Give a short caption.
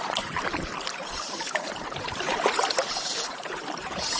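River current running and lapping close by, rising and falling unevenly in loudness.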